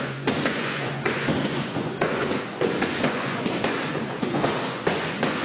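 Boxing gloves striking focus mitts in pad-work combinations: a quick, uneven run of sharp smacks, one to two a second.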